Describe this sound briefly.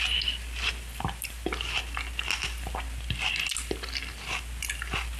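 A person biting into and chewing a mouthful of grilled watermelon steak close to the microphone: a dense, irregular run of small crisp clicks and crunches.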